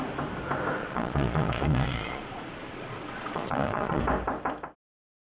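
A fist knocking on a wooden door: a run of knocks about a second in, then a louder run of knocks a second or so later, over low room noise.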